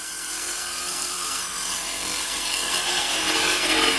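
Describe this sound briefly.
Carbide-tipped turning tool, held flat, cutting a spinning tanalised softwood blank on a wood lathe: a continuous rough scraping hiss of shavings being peeled off, swelling and fading as the tool traverses the piece, with a few brief breaks where the cut lifts off.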